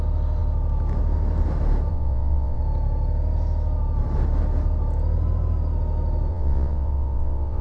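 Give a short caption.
Honda Gold Wing motorcycle engine idling steadily.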